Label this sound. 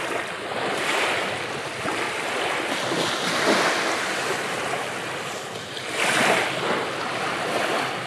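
ocean waves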